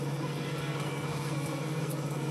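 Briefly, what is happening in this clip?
Wheel loaders' diesel engines running steadily, a Hitachi ZW310 among them.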